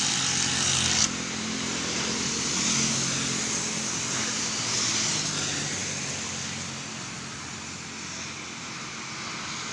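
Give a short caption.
Road traffic going by: motorcycles and cars passing one after another, their engine notes rising and falling as they approach and pass.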